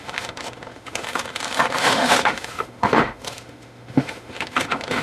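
Clear plastic kit bag crinkling as it is handled with a plastic parts tree inside, in irregular crackles, loudest about two and three seconds in.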